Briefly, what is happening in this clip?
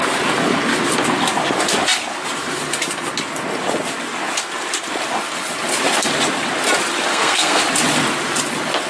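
Wind and sea noise on a fishing boat, with a few sharp clicks and knocks scattered through it.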